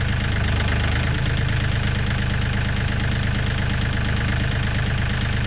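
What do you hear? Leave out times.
Kioti 3510 compact tractor's three-cylinder diesel engine running steadily at idle, driving the backhoe's hydraulics as the boom is lowered to the ground.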